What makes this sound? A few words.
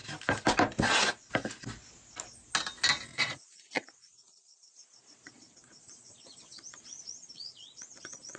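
drill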